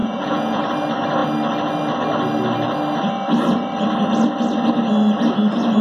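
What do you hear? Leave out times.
Dual-extruder FDM 3D printer running a print. The stepper motors whine in steady low tones that start, stop and shift as the print head moves, over a steady fan noise.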